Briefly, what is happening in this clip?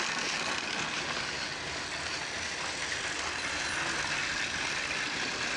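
Battery-powered plastic toy trains, a TOMY Thomas engine and a Tomica CT2000 City Train, running on plastic track with a steady motor whir and rattle of wheels over the track joints.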